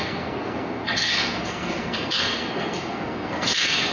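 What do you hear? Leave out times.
A run of about ten short scraping sounds at uneven intervals, from sofa parts being handled and fitted together during assembly.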